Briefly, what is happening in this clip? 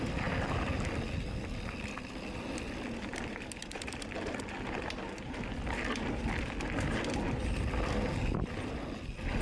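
Scott mountain bike riding a dirt singletrack: tyres rolling over dirt and loose stones, with frequent clicks and rattles from the bike over bumps and wind on the microphone.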